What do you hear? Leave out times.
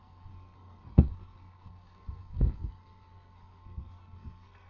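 A boy eating a Star Crunch (chocolate-covered crisped-rice snack cake).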